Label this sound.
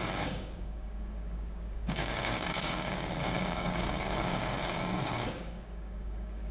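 welder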